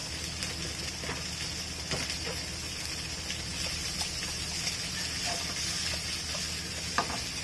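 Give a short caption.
Steady sizzling of food cooking over a low steady hum, with a few light clinks of dishes and utensils scattered through.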